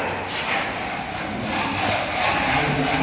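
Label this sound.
rubbing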